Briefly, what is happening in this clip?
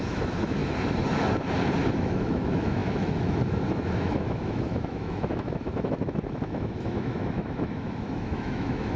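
Airbus A330-300's Rolls-Royce Trent 700 turbofan engines spooling up for takeoff.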